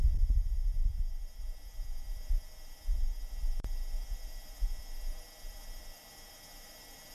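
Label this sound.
wind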